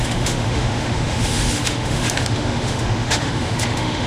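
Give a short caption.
Paper takeout bag and cardboard drink carrier being picked up and handled, with many short crinkles and clicks, over a steady low hum.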